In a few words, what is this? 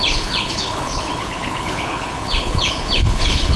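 bird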